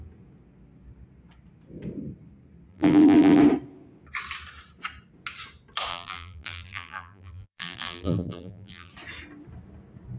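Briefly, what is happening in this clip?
Metal spoon scraping and clinking against the stainless-steel bowl of an electric grinder as thick ground peanut paste is scooped out, in many short strokes.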